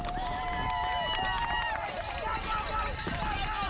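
Spectators at the trackside shouting long, drawn-out cheers as a downhill mountain bike passes, several voices overlapping, over a steady low rumble.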